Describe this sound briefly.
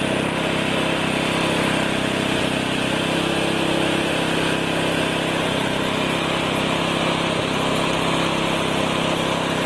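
Honda GX120 single-cylinder four-stroke engine running steadily, back to normal now that the fuel that flooded the cylinder through a leaking carburetor float needle has burned off and the smoke has cleared.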